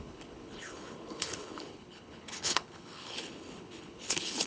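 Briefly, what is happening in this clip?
Plastic film being picked at and peeled off by fingers: scattered small clicks and crinkles.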